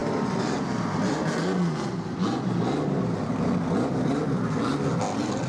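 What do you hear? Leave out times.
Drag-racing cars' engines revving hard and accelerating down the strip, the pitch repeatedly dropping and climbing again as they shift, loud throughout.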